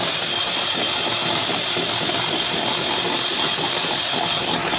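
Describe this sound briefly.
Electric hand mixer with twin wire beaters running steadily in a glass bowl, whipping eggs, sugar and vanilla until fluffy.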